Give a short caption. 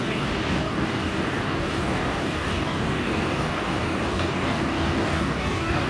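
New York City subway N train running along the elevated steel structure of the BMT Astoria Line, a steady rumble mixed with road traffic below, slowly growing louder.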